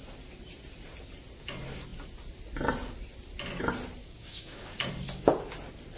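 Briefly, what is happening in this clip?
A domestic pig grunting now and then at its pen gate, mixed with short knocks and clicks from a knife cutting watermelon in a plastic basin.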